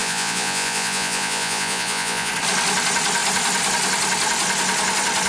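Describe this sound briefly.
Automatic chain-making and laser-welding machine running, a fast, steady mechanical clatter.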